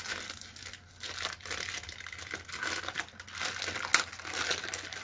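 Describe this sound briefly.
Paper and packaging handled in the hands, crinkling and rustling in irregular bursts.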